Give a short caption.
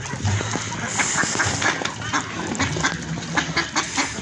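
A flock of mallard ducks quacking and chattering as they feed, with many short, overlapping calls.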